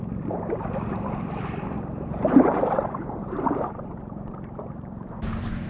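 Small sea waves washing onto a sandy, rocky shore, surging louder twice, with wind noise on the microphone.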